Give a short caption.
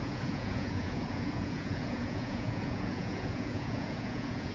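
Steady loud machinery noise of a running food-processing line: water churning in an air-bubble washing tank, together with the running conveyor and its motors.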